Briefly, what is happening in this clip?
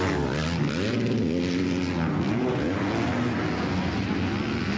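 Motors running steadily, several pitches held together with a wavering, warbling edge over them.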